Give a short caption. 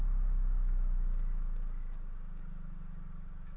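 Car driving along a road: steady low engine hum and tyre noise picked up by a camera mounted outside the car.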